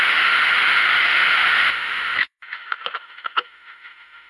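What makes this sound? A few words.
noise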